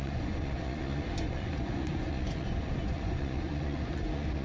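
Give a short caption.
Steady cabin roar of an Airbus A320 on approach, heard from inside the passenger cabin: engine drone and rushing airflow.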